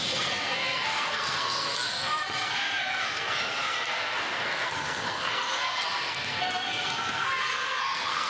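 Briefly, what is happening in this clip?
Live gym sound of an indoor volleyball rally: many overlapping voices of players calling and shouting, echoing in a large hall, with repeated sharp hits of the ball.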